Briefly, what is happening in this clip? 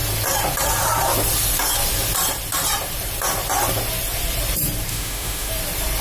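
A spatula scraping and knocking against a kadai while it stirs chopped banana stem and potato frying in the pan, with a steady sizzle underneath.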